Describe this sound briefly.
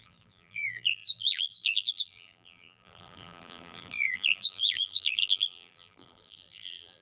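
Oriental magpie-robin (kacer) singing.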